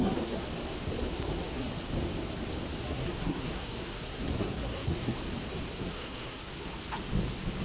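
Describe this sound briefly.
Heavy summer rain falling steadily, under a low, uneven rumble that swells and fades several times.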